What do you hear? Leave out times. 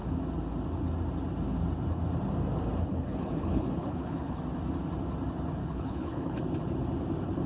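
Inside a truck cab: the truck's diesel engine running with a steady low rumble and tyre noise as it rolls slowly along the roadside shoulder.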